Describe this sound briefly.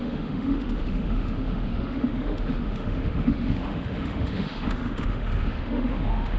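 Steady low rumble of wind on the microphone and tyre noise from a bicycle rolling along a paved trail.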